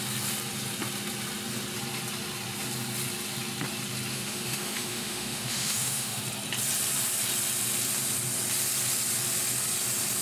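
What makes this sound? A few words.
frying bacon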